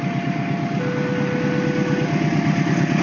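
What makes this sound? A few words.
level crossing alarm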